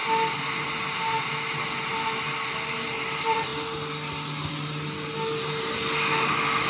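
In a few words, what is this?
CNC router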